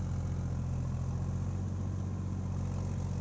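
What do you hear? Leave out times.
Sonalika DI 42 RX tractor's diesel engine running steadily under load, heard from the driver's seat.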